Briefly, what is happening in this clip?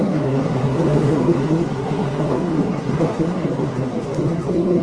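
Kintetsu 1026 series electric train (Hitachi GTO-VVVF) running at speed between stations: a steady rumble of wheels on rail.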